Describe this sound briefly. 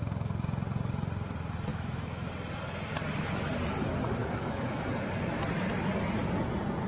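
A motor vehicle's engine running nearby with a steady low rumble.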